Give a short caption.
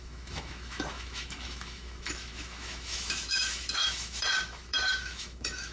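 Cutlery clinking and scraping against plates during a meal.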